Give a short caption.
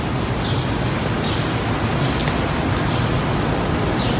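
Steady hiss of rain falling on pavement, with a few faint ticks.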